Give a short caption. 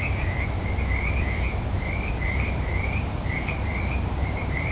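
Frogs calling in a continuous chorus.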